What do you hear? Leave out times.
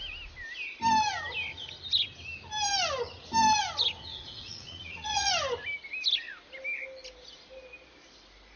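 Birds chirping and calling, with a run of loud whistled calls that slide steeply downward, one after another. Before them comes a stretch of steady low hum.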